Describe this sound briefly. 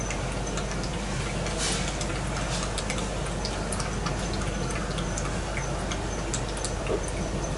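Domestic cat lapping water from a bowl: faint, irregular soft clicks and drips.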